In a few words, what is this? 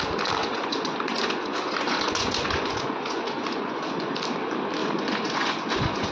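plastic wrapper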